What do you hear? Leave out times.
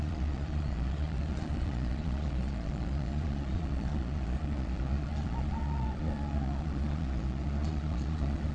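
Steady low rumble of crane diesel engines running while the cranes hold a steel bridge girder aloft.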